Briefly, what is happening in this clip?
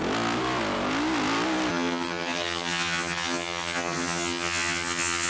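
Motocross bike engine revving hard, its pitch swinging up and down again and again as the throttle is worked. Loud and close.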